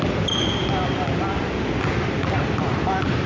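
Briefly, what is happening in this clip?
A basketball being dribbled on a hardwood gym floor, with a fast run of sharp bounces throughout. A few short, high sneaker squeaks come in between.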